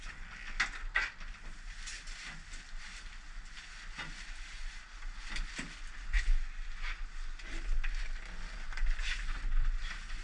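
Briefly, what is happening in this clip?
Irregular clicks, clatters and scrapes of a long metal wildlife-capture pole being worked against the metal parts in the base of a vending machine.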